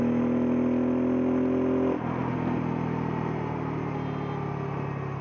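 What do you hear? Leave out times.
Bajaj Pulsar F250's single-cylinder engine accelerating through the gears.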